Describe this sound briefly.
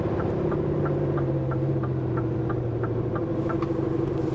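Scania R450 lorry's inline-six diesel engine running steadily at low revs in the cab.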